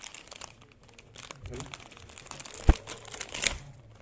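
Clear plastic packing bag crinkling and rustling as a coiled cable is pulled out of it. A sharp click about three seconds in is the loudest sound.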